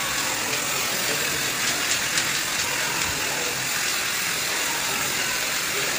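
Steady mechanical hum with a constant hiss, with a few faint light clicks.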